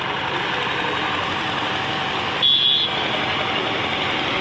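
Steady engine noise at a railway track repair site, with faint voices. About two and a half seconds in there is a brief, loud, high-pitched ring.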